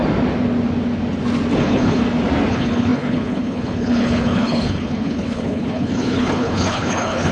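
Tracked demolition excavators working rubble: a steady diesel engine hum, with high metallic squeals and scraping and a constant clatter of broken concrete and steel.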